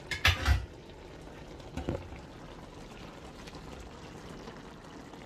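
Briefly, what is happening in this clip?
A utensil stirring vegetables in a metal cooking pot: short, irregular bouts of scraping and clinking against the pot with pauses between, over a faint steady simmer.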